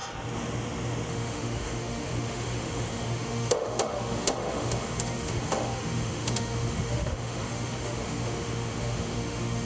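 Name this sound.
disconnect box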